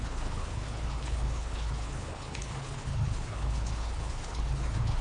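Ambient rain recording: steady rainfall with scattered drop ticks over a low, slowly swelling rumble.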